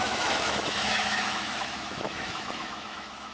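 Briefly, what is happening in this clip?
Long Island Rail Road bilevel push-pull train passing at speed, with its DE30AC diesel-electric locomotive at the rear.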